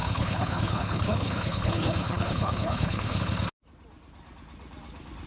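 Engine of a small bored-pile drilling rig running steadily with a fast, even beat, voices faintly over it. It cuts off abruptly a little under four seconds in, leaving a much quieter outdoor background.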